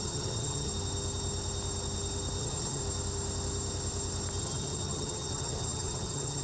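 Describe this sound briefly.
A steady, unchanging droning hum with hiss, with a faint tick or two.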